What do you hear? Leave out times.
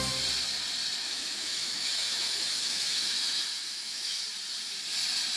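Steady hiss of escaping steam from a narrow-gauge Hunslet saddle-tank steam locomotive as it draws slowly alongside the platform, steam venting low around its wheels.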